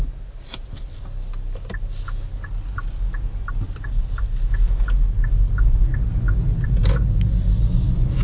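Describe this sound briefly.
Cabin sound of a Hyundai i30 Fastback N-Line with its 1.4 T-GDi turbo four-cylinder and dual-clutch gearbox.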